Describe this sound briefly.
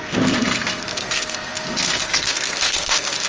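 Foil wrapper of a trading-card pack crinkling and tearing as the pack is opened.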